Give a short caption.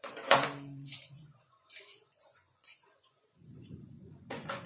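Handling noise from unpacking a hair trimmer's box: a run of sharp clicks and knocks of plastic parts and cardboard.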